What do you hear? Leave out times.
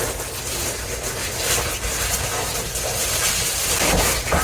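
Clear plastic packaging crinkling and rustling in the hands as a costume boot is unwrapped.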